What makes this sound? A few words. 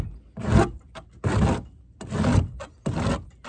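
rasp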